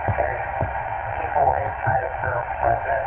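Police radio dispatch from a Uniden HomePatrol-II scanner, replayed through a computer's speakers: a dispatcher's voice, thin and narrow, over steady radio hiss.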